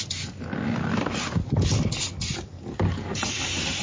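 1998 Ford Explorer's driver door being moved on its hinges: a low creak a little over halfway through and a sharp knock about three seconds in, the door knock that the owner is trying to cure. Near the end comes the hiss of an aerosol lubricant spraying into the hinge.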